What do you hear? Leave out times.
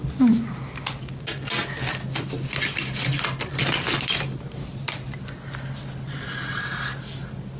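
Black Sharpie permanent marker drawing on paper as a heart outline is traced: irregular short scratchy strokes of the felt tip across the sheet, with a few sharper taps and paper sounds, over a steady low hum.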